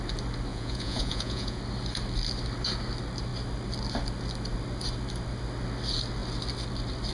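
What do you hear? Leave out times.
Scissors snipping through thin folded paper in short, faint, irregular cuts.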